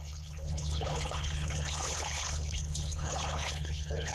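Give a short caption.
Soft trickling and lapping of shallow water as domestic geese swim and dabble, over a steady low hum.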